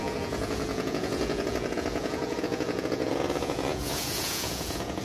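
Motorcycle engine revving and running steadily, its pitch wavering up and down. A loud hissing burst comes in about four seconds in and lasts about a second, with a shorter one near the end.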